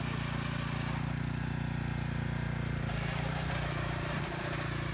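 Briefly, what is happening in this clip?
Small petrol engine of a walk-behind powered tiller running steadily at a constant pitch as its tines work through dry soil.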